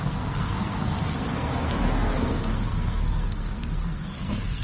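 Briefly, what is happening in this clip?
Lobster tails sizzling as they sear meat-down on a hot charcoal grill grate, under a low rumble of wind on the microphone.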